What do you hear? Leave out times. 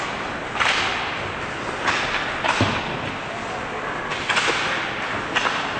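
Ice hockey play.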